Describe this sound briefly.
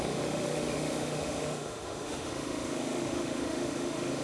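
Motorcycle engine running faintly as a steady hum.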